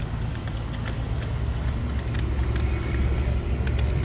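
Scattered light clicks and taps of hands working the mainsail's plastic slides and metal fittings at the mast, over a low steady rumble.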